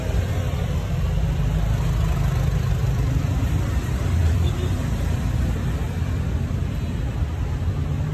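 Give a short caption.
Steady street-traffic rumble of passing road vehicles.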